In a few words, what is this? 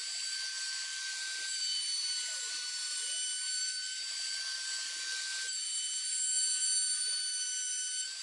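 CNC router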